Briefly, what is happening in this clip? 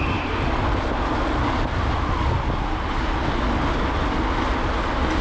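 Steady road noise of riding a bicycle along a city street: a low rumble of wind and tyres on asphalt.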